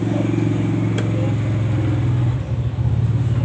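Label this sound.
engine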